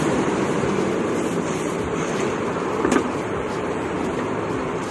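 Steady street traffic noise, with a single short knock about three seconds in.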